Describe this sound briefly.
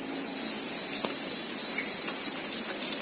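A steady, high-pitched chorus of insects chirring without a break.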